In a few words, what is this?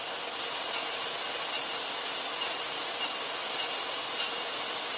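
table saw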